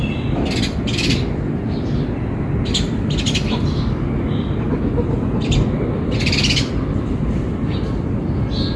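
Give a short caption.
Scattered short bird chirps over a steady low background noise, with a few brief crackles.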